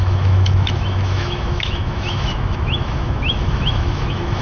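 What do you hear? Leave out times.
Wind rumbling on the microphone, with a few sharp clicks and knocks as fishing tackle and a landing net are handled.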